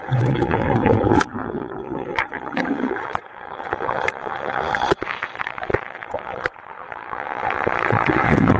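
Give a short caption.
Scuba divers breathing through regulators underwater.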